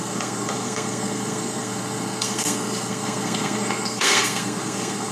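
Steady hum of a laboratory dissolution-test water bath, with a few light clicks and one sharp clack about four seconds in that rings on briefly.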